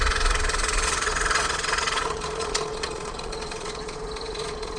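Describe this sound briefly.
Scroll saw running and cutting a wooden puzzle board: a steady low motor hum with the rasp of the blade.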